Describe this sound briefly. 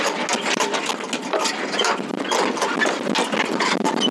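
Sailboat rigging and sail hardware clicking and rattling irregularly while the headsail is handled at the bow.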